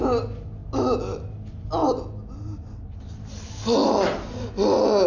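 A man's acted gasps and whimpers of pain: three short strained breaths about a second apart, then two longer, louder gasping cries near the end.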